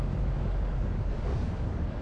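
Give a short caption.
A Piper PA-18 Super Cub floatplane's 150-horsepower engine and propeller running steadily, with wind buffeting the microphone and water rushing along the float as the plane moves across the lake.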